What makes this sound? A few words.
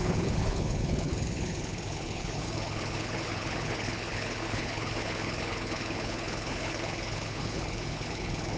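boat engine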